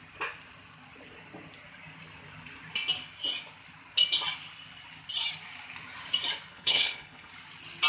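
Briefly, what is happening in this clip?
Slotted metal spatula scraping and clanking against a metal wok while mustard greens are stir-fried, over a steady frying sizzle.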